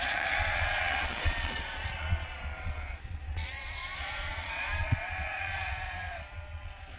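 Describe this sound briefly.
A flock of sheep bleating, many calls overlapping one another, over a low wind rumble on the microphone.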